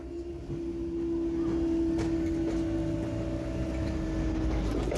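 Level crossing barrier machinery humming steadily while the booms rise after a train has passed. The hum cuts off suddenly about five seconds in, with a few knocks after it.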